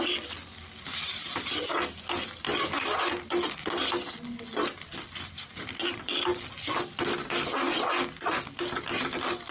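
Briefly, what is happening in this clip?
A metal spatula stirring chopped onions frying in oil in a pan: rapid, irregular scraping and clinking of metal on the pan over a steady sizzle.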